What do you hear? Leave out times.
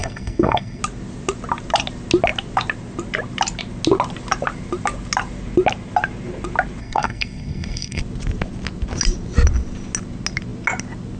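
Close-up handling of a plastic water bottle.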